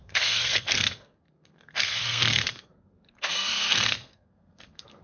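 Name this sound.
impact driver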